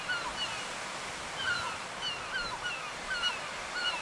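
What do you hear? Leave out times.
Outdoor ambience: a steady hiss, with small birds calling over it in many short, falling chirps.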